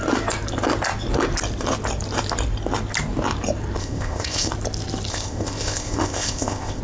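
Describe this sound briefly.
Close-miked eating of chicken curry with rice: biting and chewing, a dense run of quick wet mouth clicks and smacks. Fingers squelch as they mix rice into the curry on the plate.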